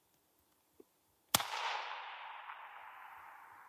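A single shot from a .222-calibre hunting rifle about one and a half seconds in: a sharp crack followed by a long echo that fades away over the next two seconds.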